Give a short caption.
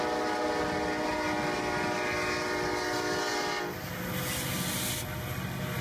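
Freight locomotive's multi-chime air horn sounding long blasts at a grade crossing.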